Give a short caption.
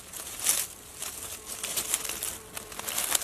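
Dry fallen leaves rustling and crackling in bursts as a hand brushes them aside on the forest floor.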